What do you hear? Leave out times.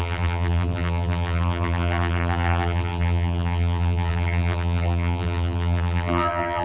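2016 JCB 8030 ZTS mini excavator's diesel engine running steadily under hydraulic load as the machine slews and works its boom.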